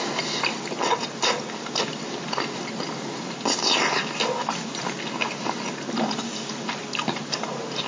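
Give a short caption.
Close-miked eating of instant noodles.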